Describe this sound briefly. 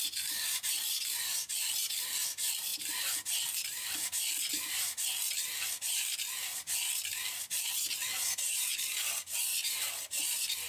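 Chef's knife being sharpened on a whetstone: the blade is drawn back and forth over the stone in a steady, even run of gritty scraping strokes.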